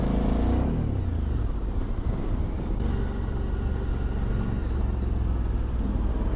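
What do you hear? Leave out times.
Suzuki V-Strom 1050XT's V-twin engine running at a steady cruise, with road and wind noise.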